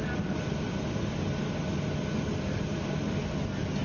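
Cabin noise inside a Boeing 737-800 rolling along the runway: a steady, loud low rumble from its CFM56 engines and the wheels on the runway, with a faint steady whine above it.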